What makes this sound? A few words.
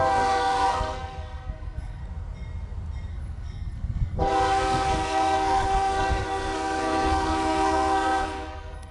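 train horn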